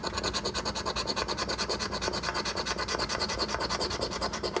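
A coin scratching the coating off a Cash Blast scratch-off lottery ticket in rapid back-and-forth strokes, several a second, stopping about four and a half seconds in.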